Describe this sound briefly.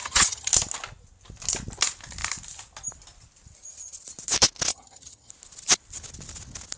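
Bicycle rattling and bumping over concrete grass-paver blocks, a jumble of clatters and knocks.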